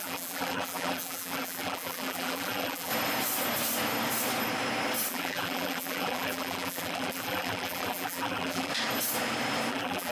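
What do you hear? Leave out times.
Steady rushing background noise of a commercial kitchen, with scattered short high ticks and rubbing sounds.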